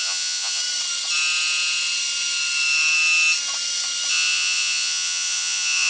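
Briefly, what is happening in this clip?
CNC mill's spindle and end mill cutting a metal plate: a steady high whine with cutting noise.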